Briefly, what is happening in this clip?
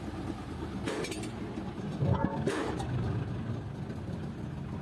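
Steady low mechanical rumble, with half a dozen sharp clicks and knocks scattered through it.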